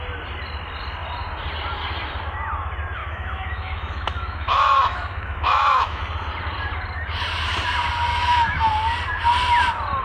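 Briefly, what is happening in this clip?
Crow cawing outdoors.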